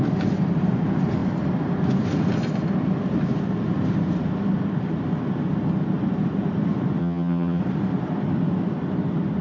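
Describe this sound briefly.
Steady cabin noise of a VW T5 Transporter van cruising at constant speed: engine drone and tyre and road rumble, with a low hum and no change in pace.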